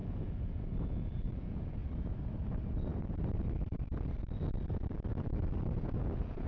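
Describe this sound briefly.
Heavy-haul truck with a multi-axle trailer rolling slowly past, a steady low rumble under gusts of wind buffeting the microphone.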